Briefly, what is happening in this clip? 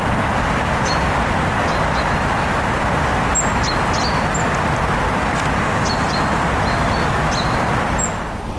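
Outdoor ambience: a steady low rush with scattered short, high bird chirps now and then.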